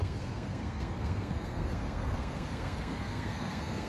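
Steady traffic and roadway noise, an even rushing hum with no distinct vehicle passing, and one brief tap about a quarter of a second in.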